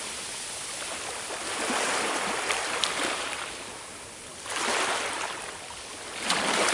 Göynük, Unnamed Road, Kemer/Antalya, Турция - The sound of the sea in the morning recorded next day
The sound of the sea in the morning recorded next day with Zoom H2n
Türkiye